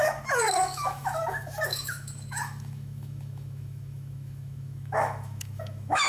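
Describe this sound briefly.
A litter of four-week-old Australian Labradoodle puppies yipping and whimpering in many short, high, overlapping calls.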